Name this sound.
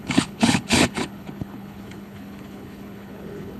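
hand tools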